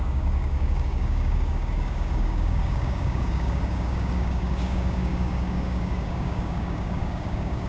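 Heavy truck's diesel engine running steadily, heard from inside the cab as a low rumble. The truck is pulling empty up a hill in a slow-moving queue.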